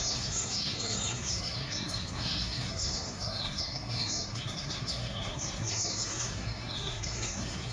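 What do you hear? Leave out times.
Small cage birds in an aviary chirping and singing: a busy stream of short, high, downward-sweeping notes from several birds at once, over a low steady hum.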